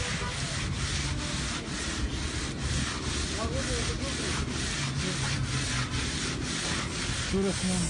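Rhythmic scraping and rubbing of sheeryakh being churned by hand, a metal ice-cream cylinder worked in its bed of ice, about two and a half strokes a second.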